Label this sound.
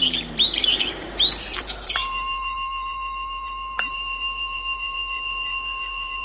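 temple bell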